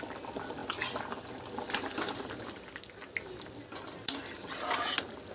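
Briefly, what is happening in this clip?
Long metal spatula stirring a simmering potato curry in a stainless steel kadai, scraping and clinking against the pan now and then.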